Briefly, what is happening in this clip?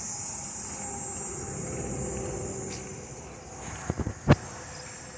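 Insects chirring steadily and high-pitched, with several sharp clicks or knocks.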